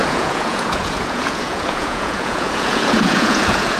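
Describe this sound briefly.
Small waves washing against the jetty rocks, a steady rushing wash, with wind buffeting the microphone.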